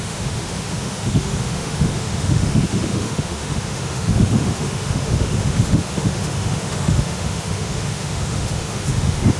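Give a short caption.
Wind buffeting the microphone: a steady low rumble that rises and falls in gusts, over a faint hiss of open water.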